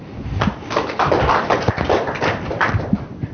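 Scattered clapping from a small lecture audience welcoming a speaker. It starts about half a second in and fades out before the end.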